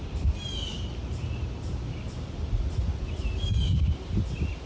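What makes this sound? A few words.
bird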